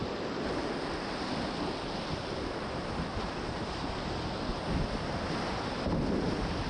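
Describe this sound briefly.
Whitewater rapids rushing and splashing around a kayak running them, heard close up with spray and wind buffeting the microphone. The noise is steady, swelling and easing as the boat drops through waves.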